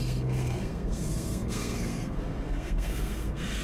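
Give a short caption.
Car driving on a winding road, heard from inside the cabin.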